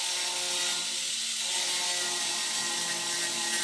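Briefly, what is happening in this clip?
Corded angle grinder running at full speed and grinding against a steel pen frame in two long passes.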